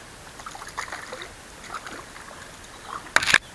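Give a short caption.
Hooked trout splashing and thrashing at the surface as it is played and drawn into a landing net, over the steady rush of a shallow river.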